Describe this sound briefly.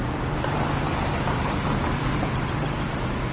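City street traffic: a steady low hum under continuous road noise.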